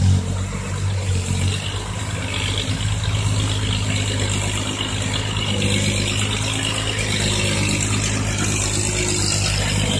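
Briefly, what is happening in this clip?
Six-wheel dump truck diesel engine running, its level rising and falling as the truck pulls through loose dirt.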